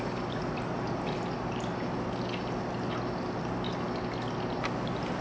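Canned chili being poured from a tin can into a pot of browned ground beef: a soft, steady wet noise with small crackles, and one light tap about five seconds in.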